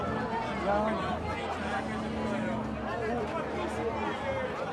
Kvarner, Kastav, Bela Nedeja, Traditional Fair
Traditional three-day fair honouring new wine mentioned as early as in the Codex of Kastav dated from 1400. Provision of versatile fair merchandise is accompanied by cultural and entertainment programme
Kastav, Croatia